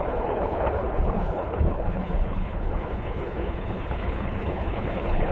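Jet airliner engines running, heard as a steady, even rush of noise.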